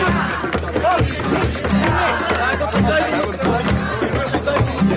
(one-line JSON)
{"title": "15O - Occupy Den Haag, Plein", "date": "2011-10-15 14:00:00", "latitude": "52.08", "longitude": "4.32", "timezone": "Europe/Amsterdam"}